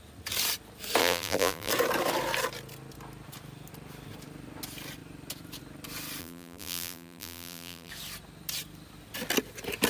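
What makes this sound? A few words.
scraping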